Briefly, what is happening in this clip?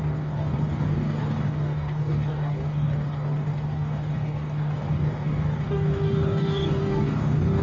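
Street traffic in a jam.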